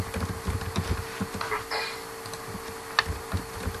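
Typing on a computer keyboard: a run of quick, irregular keystroke clicks over a faint steady hum.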